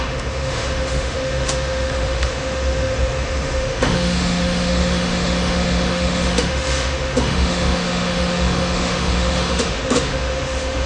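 Cylinder boring machine humming steadily while its feed motor lowers the boring bar into the bore, in two runs of about two and a half seconds with a short pause between, with a few light clicks from the controls.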